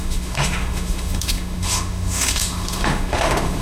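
Paper masking tape being pulled off its roll and cut, a scatter of small crackles and clicks.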